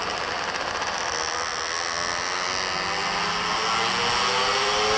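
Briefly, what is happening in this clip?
Small engine of a mini moto racing bike running hard through laps, its pitch repeatedly rising and falling as it revs up on the straights and drops for corners.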